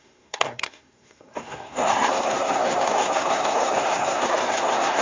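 A few light clicks, then about two seconds in an electric domestic sewing machine starts stitching at a steady fast rate, stopping just before the end.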